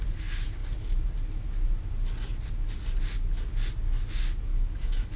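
Felt-tip marker writing on paper: a series of short, scratchy strokes at an irregular pace, over a steady low hum.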